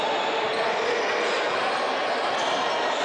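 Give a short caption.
Echoing basketball-gym ambience: a steady wash of indistinct voices from players and spectators, with players' footsteps and a few brief sneaker squeaks on the hardwood court.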